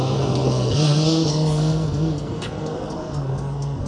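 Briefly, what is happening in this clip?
Rally buggy engine running hard.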